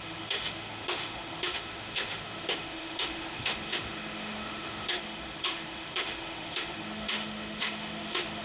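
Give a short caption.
Fully automatic agarbatti (incense stick) making machine running on a trial run.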